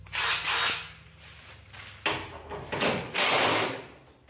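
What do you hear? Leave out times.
Cordless drill running in several short bursts.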